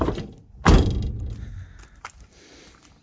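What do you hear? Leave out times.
Jeep Cherokee XJ doors being shut and opened by their handles.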